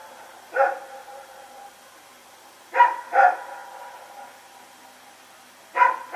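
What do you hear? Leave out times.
A dog barking in four short bouts of one or two barks each, nine barks in all, each bark trailing off in an echo.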